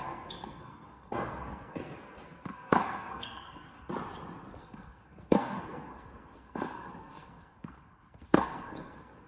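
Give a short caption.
Tennis ball struck with rackets in a baseline rally on an indoor court: sharp, echoing pops from the hits.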